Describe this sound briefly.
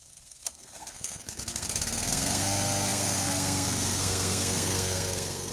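Gas lawn mower being restarted: a few short knocks.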